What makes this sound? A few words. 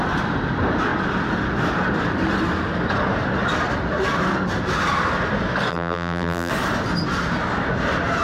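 freight train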